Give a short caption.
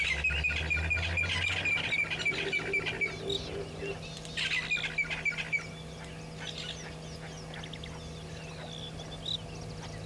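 Woodland kingfisher calling.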